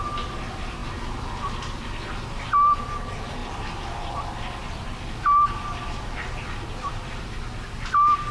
Lachania, Rhodos, Griechenland - Lahania, Taverna Platanos and church square, Eurasian Scops Owl calling at night
Village center at night. The sound of water flowing from a well, and a Eurasian Scops Owl (Otus scops) calling in the bigger one of the Platana Trees at Taverna Platanos. Binaural recording. Artificial head microphone set up on the terasse. Microphone facing south east. Recorded with a Sound Devices 702 field recorder and a modified Crown - SASS setup incorporating two Sennheiser mkh 20 microphones.
Αποκεντρωμένη Διοίκηση Αιγαίου, Ελλάς, 22 October 2021